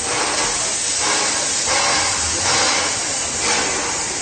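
Narrow-gauge steam locomotive hissing steadily as steam escapes around its cylinders, with four slow exhaust chuffs about a second apart as it gets under way.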